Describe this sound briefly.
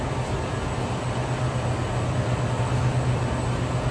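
Ceiling evaporator fans of a walk-in refrigerated produce cooler running: a steady low hum with a faint high whine above it.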